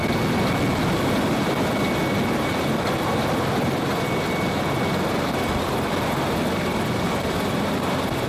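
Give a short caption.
CH-53E Super Stallion helicopters running on the flight line: a loud, steady noise of rotors and turbine engines.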